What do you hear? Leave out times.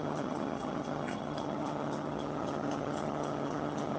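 A stationary Class 91 electric locomotive's cooling fans and equipment running with a loud, steady drone.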